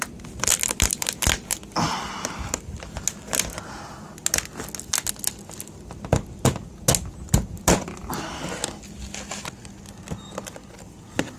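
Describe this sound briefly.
Old brittle plastic clearance-light housing being broken and pried off a camper wall by hand: irregular sharp cracks and snaps, with tearing as the pieces pull away from hardened old adhesive.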